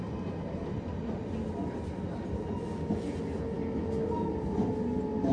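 Running noise heard from inside a JR Hokkaido 733 series 3000 subseries electric train: wheel and rail rumble with the thin, steady whine of its Mitsubishi IGBT VVVF inverter drive. A second, lower inverter tone joins about halfway. The inverter tone carries into the cabin because the fully enclosed traction motors need no cooling blowers.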